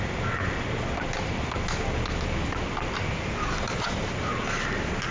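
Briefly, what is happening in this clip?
Push-button desk telephone being dialled: faint clicks of its keys pressed one after another, with short keypad beeps.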